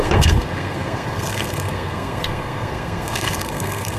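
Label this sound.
food crock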